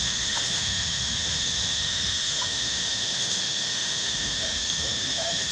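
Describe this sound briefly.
A steady, high-pitched chorus of insects droning without a break, with faint distant voices under it.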